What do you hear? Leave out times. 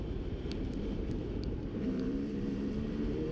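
Dirt bike engine running under load, its pitch climbing and dropping back again and again as the rider rolls on the throttle and shifts.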